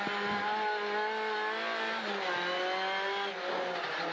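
Rally car engine running under power, heard from inside the cockpit: its pitch holds steady, drops briefly about one and a half seconds in, then climbs again.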